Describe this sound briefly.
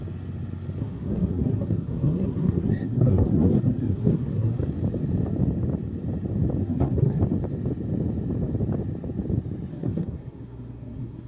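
Fiat 480 tractor's diesel engine running.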